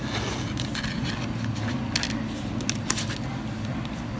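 Small clicks and taps as plastic strips and a small wooden block are handled and set against each other on a tabletop, scattered and irregular, over a faint low hum.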